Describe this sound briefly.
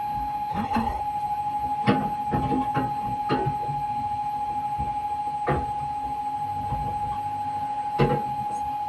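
A steady high-pitched tone sounds throughout.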